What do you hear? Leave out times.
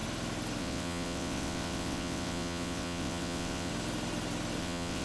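An engine running steadily at idle without change.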